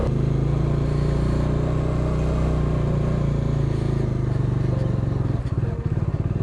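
Motorcycle engine running steadily as the bike rides along at low speed, heard from the rider's seat. About five and a half seconds in, the note drops to a slower, pulsing beat.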